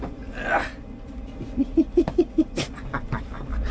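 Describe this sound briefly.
A wet dog being rubbed dry with a towel: the towel swishes.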